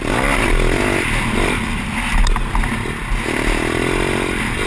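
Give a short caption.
Pit bike's small single-cylinder four-stroke engine being ridden hard, its revs rising and falling again and again, heard from on board the bike.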